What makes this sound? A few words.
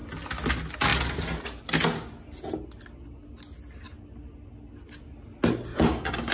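laptop parts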